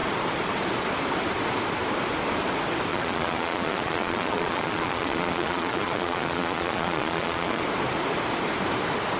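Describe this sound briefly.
Steady rushing of flowing stream water, an even wash of noise with no breaks.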